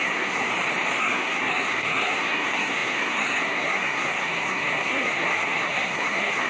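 Handheld propane torch burning with a steady hiss, its flame played on the copper base of a computer heatsink to heat it.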